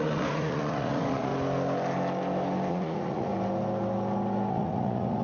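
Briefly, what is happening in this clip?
Race car engine running hard and steadily.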